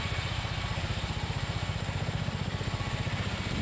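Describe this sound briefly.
Sikorsky-Boeing SB>1 Defiant coaxial-rotor compound helicopter hovering low, its rotors beating in a rapid, steady throb.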